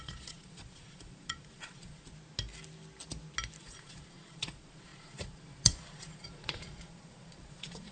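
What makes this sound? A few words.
slime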